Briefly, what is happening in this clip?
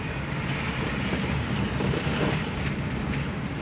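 Steady road and engine noise heard from inside a moving car in traffic.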